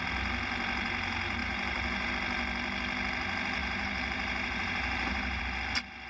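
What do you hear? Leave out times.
Formula Vee race car's air-cooled Volkswagen flat-four engine idling steadily.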